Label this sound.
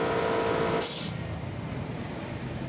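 machine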